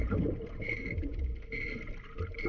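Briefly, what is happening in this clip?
Muffled underwater sound of a diver scraping barnacles off a fishing boat's hull.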